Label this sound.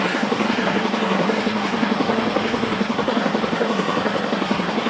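tractor engine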